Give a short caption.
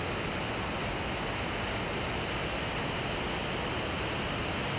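Rushing white water of a stepped waterfall in rainy-season spate, muddy water tumbling over tier after tier of rock in a loud, steady rush.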